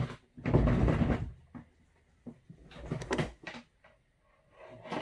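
Rustling and knocking of things being handled and moved about, in four short bursts with quiet gaps between them.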